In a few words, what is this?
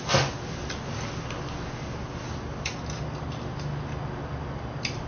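smartphone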